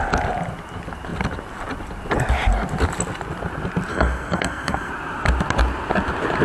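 Irregular clicks and knocks of handling right next to the camera's microphone. A rushing noise swells up near the end.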